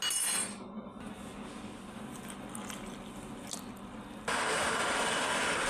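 Glass clinks as vanilla flavouring is poured into the batter, with a short bright clatter about half a second in. About four and a half seconds in, a steady rushing noise starts suddenly and keeps going.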